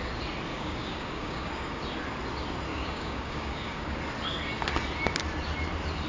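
Steady outdoor background hiss with faint, scattered bird chirps, and a few short clicks and taps in the last two seconds.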